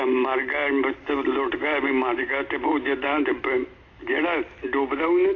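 Speech only: one voice talking over a narrow, telephone-like line.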